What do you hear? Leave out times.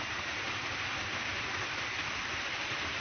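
Small waterfall pouring into a rock pool close by: a loud, steady rush of falling and churning water.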